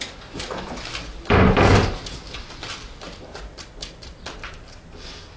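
A door slamming shut about one and a half seconds in, one heavy thump, followed by a run of faint light clicks.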